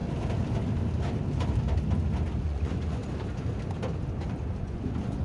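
Hail storm pelting down: a dense, steady patter of small sharp hits over a low rumble.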